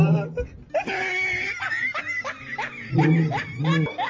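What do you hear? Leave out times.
Laughter: snickering and giggling.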